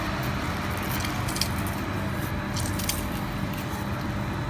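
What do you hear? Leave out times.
Half a lemon being squeezed by hand, a faint squishing of the pulp and juice with a few soft clicks.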